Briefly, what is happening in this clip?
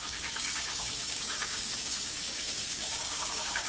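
Bathroom sink tap running steadily into the basin while teeth are brushed.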